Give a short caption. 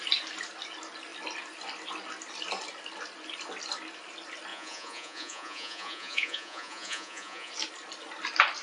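Tap water running steadily into a water-filled sink.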